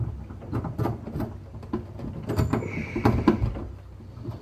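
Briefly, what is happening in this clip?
Small clicks, taps and scraping of hands working a thin metal pin tool and wire terminal into a plastic wiring connector.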